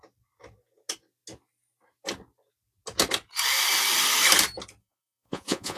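Cordless drill-driver with a Torx T10 bit running for about a second, driving a screw into a printer's plastic top cover. Before it come light clicks and taps of the screw and bit being set in place, and a second run starts right at the end.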